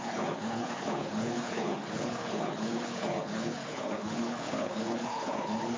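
Diesel engines of heavy semi-trucks rolling slowly past, their engine note swelling and fading over and over.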